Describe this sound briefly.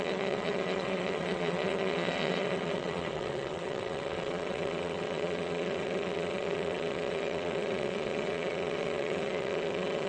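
Steady mechanical hum of a running motor, with several steady tones and no change in level.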